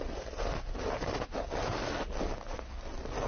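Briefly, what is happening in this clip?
Chewing and crunching a mouthful of ice coated in matcha powder: a dense run of irregular, crisp crunches.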